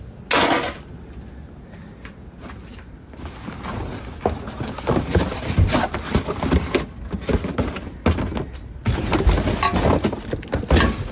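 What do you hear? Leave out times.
Rummaging through trash in a garbage bin by hand: irregular clattering and knocks of containers and garbage being moved.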